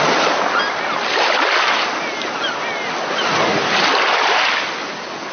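Ocean surf washing onto the shore in slow swells. Two waves rise and break, about a second and a half and about four seconds in, with a softer wash between them.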